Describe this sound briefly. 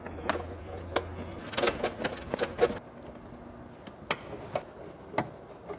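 Irregular light clicks and knocks of metal parts being handled: flexible metal conduit pushed and worked into its fitting on a steel electrical box.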